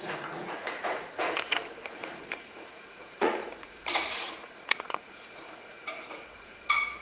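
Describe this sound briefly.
Metal forceps clinking and scraping against a plastic tube and a glass Petri dish: a scattered series of sharp taps and rustles.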